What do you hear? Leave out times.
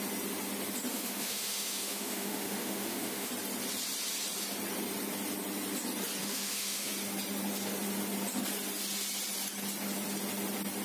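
Pasta pouch packing machine running.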